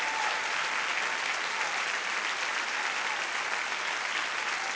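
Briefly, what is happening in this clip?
Audience applauding steadily, with a few voices calling out over the clapping.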